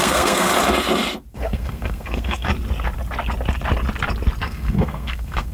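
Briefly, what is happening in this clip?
Close-miked eating: slurping spicy soupy instant noodles and chewing, with many small wet clicks and crunches.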